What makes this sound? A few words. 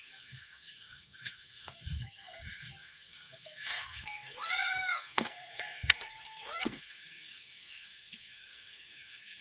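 goat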